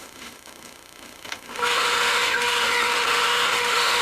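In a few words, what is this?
sewing machine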